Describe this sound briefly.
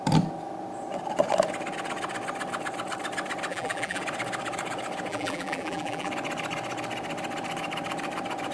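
Rapid rhythmic scraping of a spoon working blended fruit pulp through a mesh strainer.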